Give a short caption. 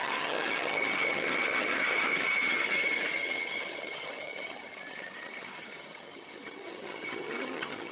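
Electric train coming through on the curve.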